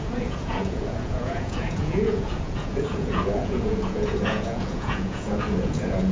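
Two dogs play-fighting, with short, faint dog vocal noises coming again and again.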